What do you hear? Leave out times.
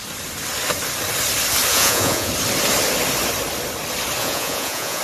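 A car ploughing through a deep flooded ford, its bow wave rushing and splashing.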